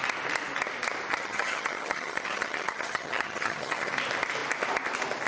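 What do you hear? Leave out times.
Audience applauding steadily: dense, even clapping.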